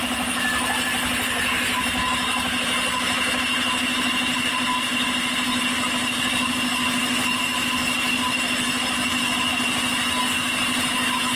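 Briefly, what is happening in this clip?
Engine-driven sawmill running steadily, its engine and blade giving a constant hum with a high whine as mahogany slabs are fed through to be cut.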